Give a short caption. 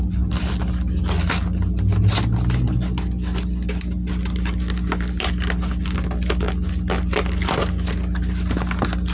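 A Pokémon card theme deck box being unwrapped and opened by hand.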